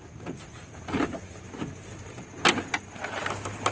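Scattered light plastic clicks and knocks as an E36 BMW radiator is worked free of its mounts and lifted out of the engine bay by hand, with one sharper knock nearly three seconds in.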